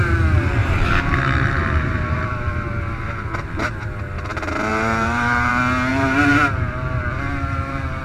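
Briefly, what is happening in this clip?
Yamaha YZ85 two-stroke motocross bike engine revving hard through the gears, its pitch climbing and falling again and again and dropping off sharply whenever the throttle is shut.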